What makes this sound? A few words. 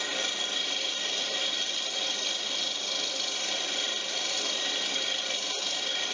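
wood lathe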